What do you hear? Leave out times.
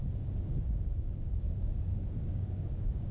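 Wind buffeting the microphone: a steady, uneven low rumble, with a few faint clicks scattered through it.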